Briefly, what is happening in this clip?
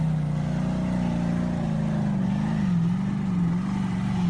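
Rock buggy engine running at a steady low speed.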